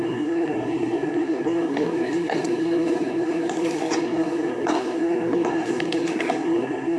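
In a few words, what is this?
parrot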